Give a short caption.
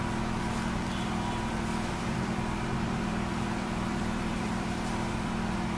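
A steady mechanical hum with several constant low tones, unchanging throughout, with no distinct knocks or clicks.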